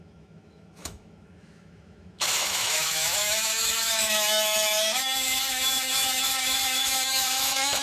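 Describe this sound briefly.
Oscillating multi-tool cutting through a copper water pipe inside a wall.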